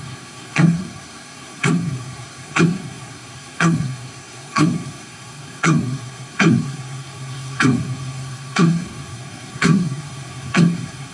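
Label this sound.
clock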